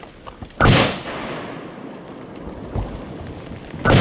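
Two 9mm pistol shots from a Glock 19 Gen 5, about three seconds apart, each trailing off in a short echo.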